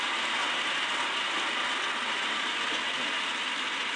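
Countertop blender switched on and running at a steady high speed, pureeing tomato gazpacho: a loud, even whir that starts abruptly.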